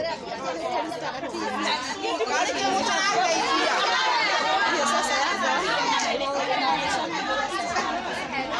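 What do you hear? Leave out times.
Several people talking at once: overlapping conversational chatter of a gathered crowd, no single voice standing out.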